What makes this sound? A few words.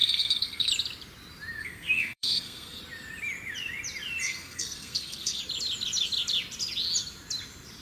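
birdsong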